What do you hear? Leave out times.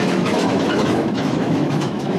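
Narrow-gauge mine train running along its track through a mine tunnel, with a steady rumble and its wheels clacking on the rails.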